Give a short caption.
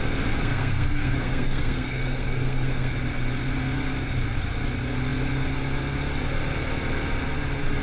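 ATV (quad bike) engine running under way at a steady low trail speed.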